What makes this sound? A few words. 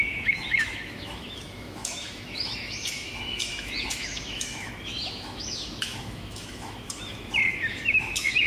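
bird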